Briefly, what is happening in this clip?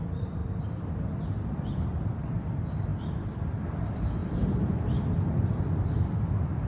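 Steady low rumble of road traffic on the overhead highway, with faint high ticks scattered through.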